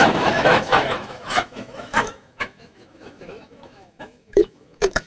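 Congregation chuckling and murmuring, fading out within the first two seconds. Then it is nearly quiet until a sharp click, the loudest sound here, and two smaller clicks about half a second later while a metal water bottle is drunk from at the headset mic.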